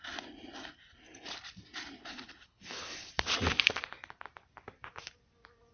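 Scraping and crunching handling noises close to the microphone, ending in a quick run of light clicks about four and a half seconds in, then a faint steady tone.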